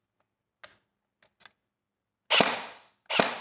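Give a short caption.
CYMA MP5SD6 airsoft electric gun (AEG) test-firing in bursts of rapid clacking shots from its gearbox and electric blowback bolt. The bursts vary in length.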